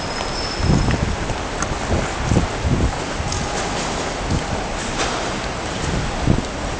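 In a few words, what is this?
footsteps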